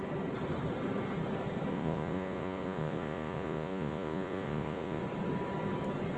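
Steady, unbroken hiss and buzz of a TIG welding arc running on stainless steel pipe, with a constant hum of several steady tones.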